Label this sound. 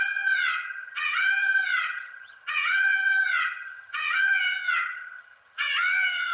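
peafowl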